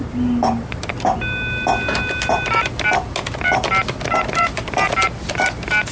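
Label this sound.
mortar and pestle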